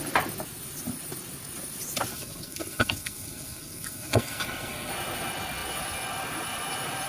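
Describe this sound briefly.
Scattered knocks and clicks of a small electric motor, its wires and tools being handled and set down on a wooden workbench.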